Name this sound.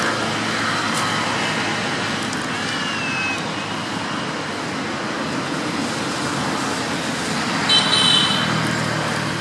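ambient noise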